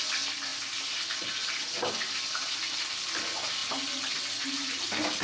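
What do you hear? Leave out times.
Steady hiss of cooking oil heating in a wok over a lit gas burner, not yet at full frying temperature, with a few light clicks and knocks of utensils.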